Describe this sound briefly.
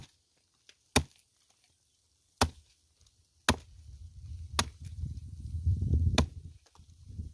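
A hatchet chopping into a bamboo stump.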